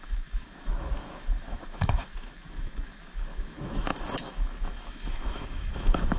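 Handling noise from a pole-mounted camera being gripped and moved: a few sharp knocks and rubs, the loudest about one and a half seconds in, over a low wind rumble on the microphone.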